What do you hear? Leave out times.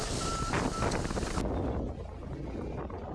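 Yamaha Ténéré 700 motorcycle's parallel-twin engine running under way, heavily mixed with wind buffeting the microphone.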